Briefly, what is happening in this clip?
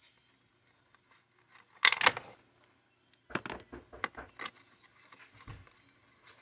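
Small metal chainsaw hardware clinking and clattering on a workbench as it is handled and set down.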